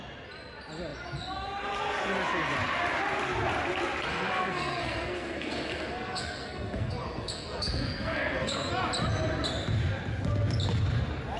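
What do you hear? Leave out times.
Basketball bouncing on a hardwood gym floor during play, mixed with the voices of players and spectators, all echoing in a large gymnasium.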